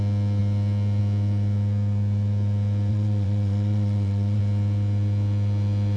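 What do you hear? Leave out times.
Fokker 50's turboprop engine and six-bladed propeller droning steadily in the climb, heard from inside the cabin beside the engine: a loud, deep, unchanging hum with a stack of higher overtones.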